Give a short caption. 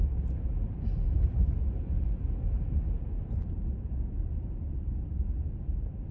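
Steady low rumble of a car driving on a wet road, heard from inside the cabin: engine and tyre noise, with a few faint ticks.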